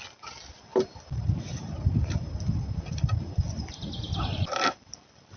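Wooden poles knocking and clicking as they are handled and lashed together with cord, with a sharp knock about half a second in and a low rumble through the middle.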